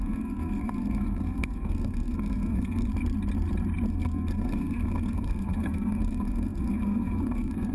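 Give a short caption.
Loud, steady rumble of a dog scooter's wheels rolling fast over a dirt and gravel trail, mixed with wind buffeting the microphone of a camera mounted on the scooter's handlebars.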